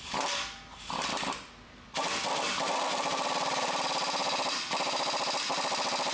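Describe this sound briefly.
Impact wrench running the new nut onto the upper ball joint stud.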